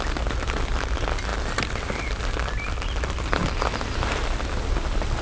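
Steady rain falling on a fishing umbrella overhead and on the lake, heard as a constant hiss with many separate drop ticks.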